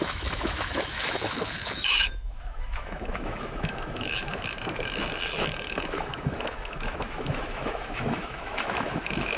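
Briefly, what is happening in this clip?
Water lapping and sloshing against a kayak hull, with wind on the microphone.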